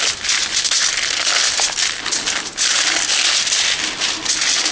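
Aluminium foil crinkling in irregular rustles as hands knead and mush seasoned ground beef on it.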